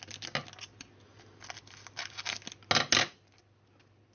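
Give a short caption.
Crinkling and tearing of a foil Panini Select Soccer trading-card pack as it is handled and torn open.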